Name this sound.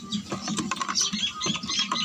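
bird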